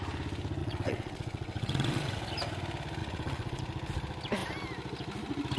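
Small commuter motorcycle's engine idling with a steady low putter.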